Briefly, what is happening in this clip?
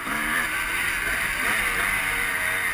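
Honda CR250 two-stroke dirt bike engine under way on a rough descent.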